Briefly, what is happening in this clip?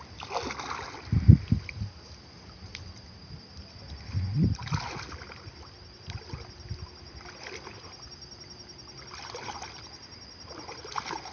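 Water sloshing and splashing as a person wades through a shallow, muddy pond and pushes a hand sieve through the water.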